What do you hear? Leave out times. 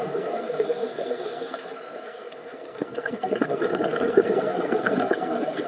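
Underwater sound of a scuba diver breathing through a regulator.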